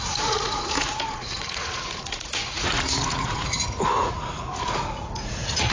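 A few sharp clinks and knocks scattered over a faint steady tone, the two loudest strikes near the end.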